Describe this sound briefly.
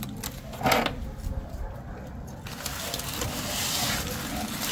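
Baking paper and aluminium foil crinkling and rustling as a wrapped grilled turkey leg is handled and a knife cuts meat from the bone.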